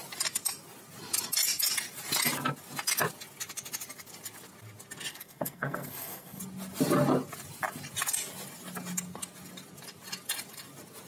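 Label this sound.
angle grinder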